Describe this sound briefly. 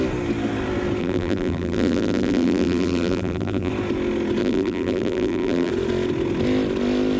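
KTM 300 XC single-cylinder two-stroke dirt bike engine running under varying throttle, its pitch rising and falling in quick clusters several times.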